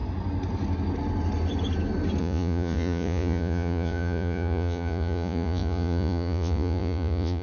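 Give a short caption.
Diesel freight locomotives (Huron Eastern 3484 leading 3414) running past close by, a heavy engine rumble growing louder as they approach.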